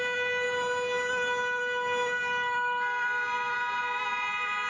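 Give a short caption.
Car horns of a wedding convoy honking.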